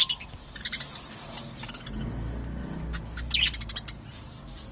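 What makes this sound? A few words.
budgerigar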